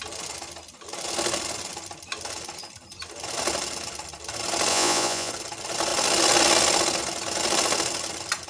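Black domestic sewing machine running under its electric motor, driven through the motor belt, whirring and clattering. It speeds up and slows several times in surges.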